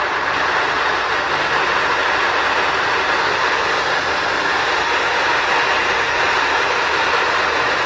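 Electric ducted fan, a motor-driven impeller in a plastic duct, running steadily at 90% speed: an even rush of air with a faint low motor hum.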